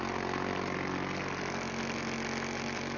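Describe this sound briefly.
Handheld massage gun's copper-wound electric motor running hard with a loud, steady buzz.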